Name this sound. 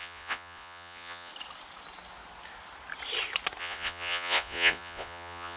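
handling noise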